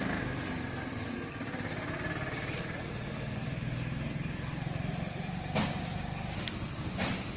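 Motorcycle engine idling steadily. A couple of sharp clicks come through about five and a half and seven seconds in, and a thin high tone starts near the end.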